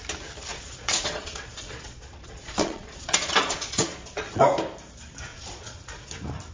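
Dog whimpering while leashes are gathered up, mixed with sharp clinks and rattles of the leash clips and a plastic retractable leash being handled.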